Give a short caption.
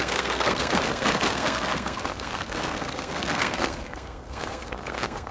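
Survival tarp rustling and crinkling as it is gathered and bunched together by hand, with dry leaf litter crackling underneath.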